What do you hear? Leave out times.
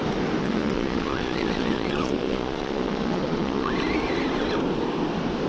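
Surf breaking and washing steadily up a sandy beach, with wind rumbling on the microphone.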